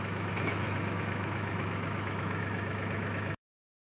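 Sonalika DI-47 RX tractor's diesel engine idling steadily. It cuts off abruptly about three and a half seconds in.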